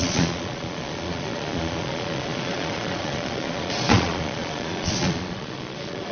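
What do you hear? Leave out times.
Hunter Model 2404 automatic cup filling and heat-sealing machine running: a steady mechanical noise under a faint steady high whine.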